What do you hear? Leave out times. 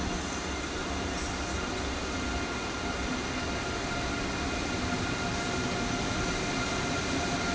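Train running through a station: a steady rumble with several whining tones, slowly growing louder.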